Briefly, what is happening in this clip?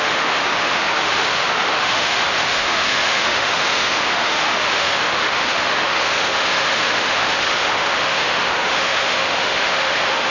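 Airflow and motor noise from a model airplane in flight, picked up by its onboard camera's microphone: a loud, steady rush of air.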